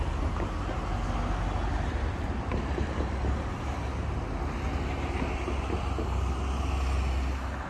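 Road traffic passing close by, with engine and tyre noise over a steady low rumble that is loudest late on and drops away near the end.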